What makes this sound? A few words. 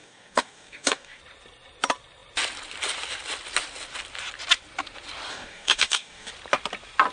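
machete chopping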